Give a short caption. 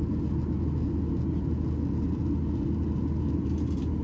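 Cabin noise inside a Boeing 737-800 with CFM56-7B turbofan engines: a steady low rumble of engine and airflow noise with a faint constant hum over it.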